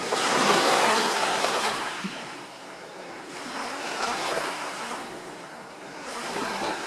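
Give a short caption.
Small waves washing onto a sandy lakeshore beach, three of them.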